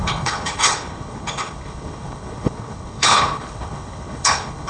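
Light metallic ticks and clicks of a socket ratchet and nuts being worked on a steel saw-stand frame: a quick run of small ticks in the first second, then three separate sharper clicks, the loudest a little past the middle.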